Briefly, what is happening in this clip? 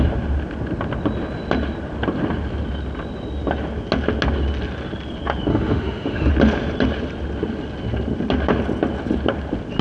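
Fireworks and firecrackers going off, many sharp bangs and cracks at irregular intervals, a few of them louder.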